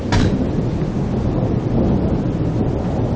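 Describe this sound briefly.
Thunder rolling continuously as a steady low rumble during a thunderstorm.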